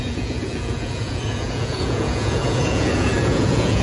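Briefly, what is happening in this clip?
Freight train's double-stack intermodal well cars rolling past.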